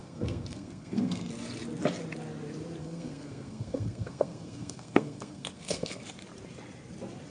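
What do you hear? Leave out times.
Scattered small clicks, taps and rustles of handwork: a pointed metal tool scraping among loose fuse sticks and pushing into a twine-wrapped atom bomb cracker to make the hole for its fuse.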